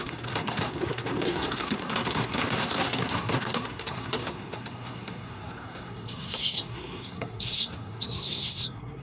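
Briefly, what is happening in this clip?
Racing homer pigeon's wings flapping and feathers rustling while the bird is held in the hand.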